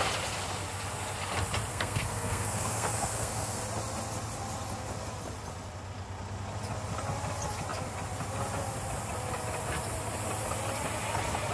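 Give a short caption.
Caterpillar 953D track loader's diesel engine running under load, with a wavering whine rising and falling as the machine moves.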